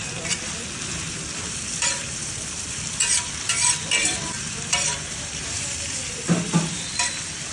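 Steel spatula scraping and clanking irregularly against a large flat iron tawa as sliced onions and capsicum are stirred and spread, over a steady sizzle of frying.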